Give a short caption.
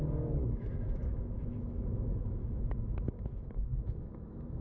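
A Mini Cooper S's turbocharged four-cylinder engine, breathing through an aFe Stage-2 cold air intake, and its road noise heard from inside the cabin as a steady low rumble that swells and eases while driving in traffic.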